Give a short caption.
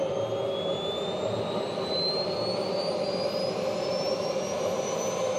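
Behotec JB-180 model jet turbine spooling up on the ground during start-up: a steady rush with a whine that climbs slowly in pitch.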